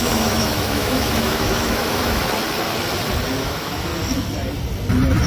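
Multirotor quadcopter drone in flight, its rotors making a steady buzzing whir with a few faint held hum tones. About four and a half seconds in, it cuts abruptly to a louder, lower sound with a voice in it.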